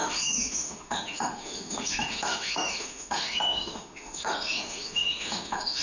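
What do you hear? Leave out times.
A metal spoon stirring a dry seed-and-powder feed mix in a stainless steel bowl, giving irregular scrapes and clinks against the metal. Small cage birds chirp in the background.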